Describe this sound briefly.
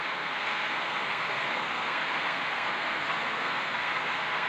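Heavy rain pouring down steadily, a dense even hiss with no letup.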